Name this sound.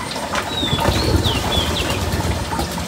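pigeon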